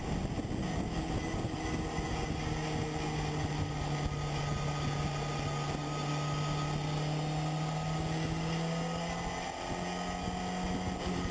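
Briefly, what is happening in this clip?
Pickup racing truck's engine at racing load, heard from inside the cabin.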